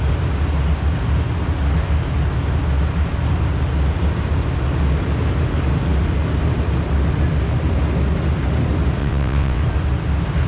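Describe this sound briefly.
Cars of a long Canadian Pacific freight train rolling past: steel wheels on rail, making a steady, mostly low sound.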